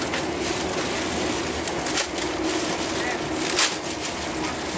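Passenger train running, heard from inside the carriage: a steady rumble and hiss, with a few short rustles of plastic bags being handled.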